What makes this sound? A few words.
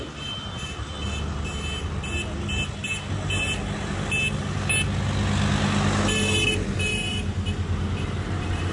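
tractor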